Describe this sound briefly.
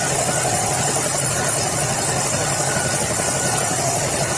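Sawmill band saw and its drive engine running steadily: a constant low drone under a high, even hiss.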